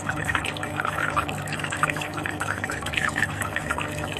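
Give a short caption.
Aquarium water splashing and trickling in a dense, steady patter.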